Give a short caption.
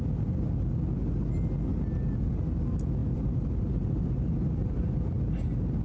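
Steady, loud rumble of a jet airliner's engines and rushing air heard inside the cabin, with a faint steady hum through it and a few faint clicks.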